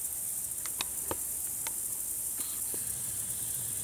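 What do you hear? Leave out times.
Steady high-pitched drone of an insect chorus in tall grass, with a few brief rustles of grass and handling noise.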